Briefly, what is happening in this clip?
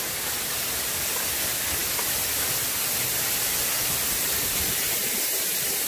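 Waterfall: a steady rush of falling water, heard close and filling the whole range from low to high.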